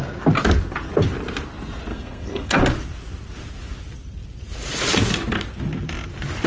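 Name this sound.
knocking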